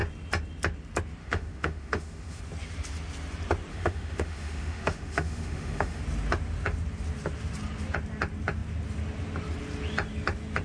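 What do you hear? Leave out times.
A heavy cleaver chopping braised pork on a round chopping block: sharp knocks in quick, irregular runs, with short pauses while the pieces are pushed aside. A steady low hum runs underneath.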